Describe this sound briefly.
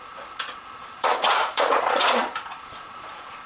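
Plastic Nina Ottosson Dog Twister puzzle toy clicking and clattering as a dog noses at its sliders and bone-shaped pegs, in two bursts of quick knocks.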